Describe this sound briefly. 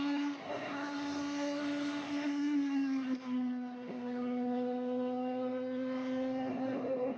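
Honda CRX race car's naturally aspirated Honda S2000 F20 four-cylinder engine running hard at high revs.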